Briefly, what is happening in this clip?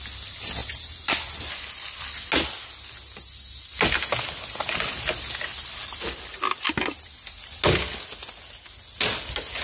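Irregular sharp knocks and clicks, a dozen or more scattered at uneven gaps, over a steady high-pitched hiss.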